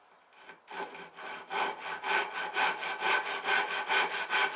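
Japanese crosscut-and-rip handsaw cutting through wood in quick, even strokes, about three a second, starting about a second in. The cut goes fast and easily.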